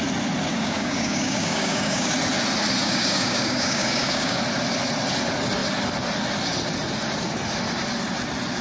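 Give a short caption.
Claas self-propelled forage harvester running under load while chopping wheat for silage, a steady heavy machine roar that grows slowly quieter as the machines pull away.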